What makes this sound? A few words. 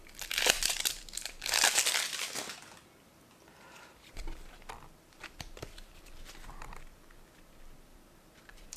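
wrapper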